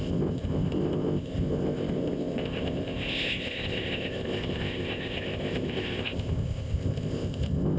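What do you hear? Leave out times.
Wind rumbling over a fast-moving camera's microphone, mixed with the hiss of longboard wheels rolling and sliding on wet asphalt. The rumble is steady and loud, with brighter hissing spells now and then.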